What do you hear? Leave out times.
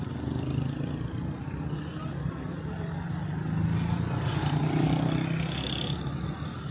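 City street traffic.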